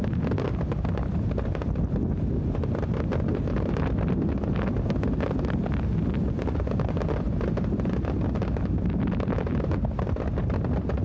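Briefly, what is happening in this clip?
Wind buffeting a smartphone microphone in a steady low rumble. Scattered pops and crackles from a fireworks display come through it.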